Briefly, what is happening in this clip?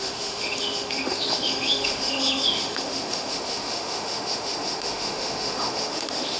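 A steady, pulsing chorus of insects buzzing in the summer heat, with a bird chirping in short bursts now and then.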